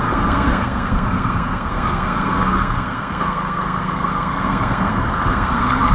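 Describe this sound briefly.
Hero Super Splendor motorcycle's small single-cylinder engine running steadily while riding, with the rumble of the road and wind noise on the mounted microphone.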